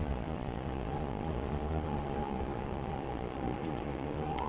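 City street noise: a steady low rumble with a faint constant tone, and a brief rising-then-falling whine near the end.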